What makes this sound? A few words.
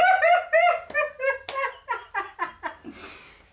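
laughter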